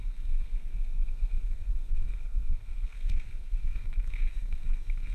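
Wind rumbling and buffeting on the microphone outdoors, with a faint steady high-pitched hum above it.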